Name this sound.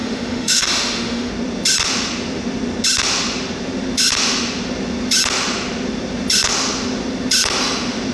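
welding machine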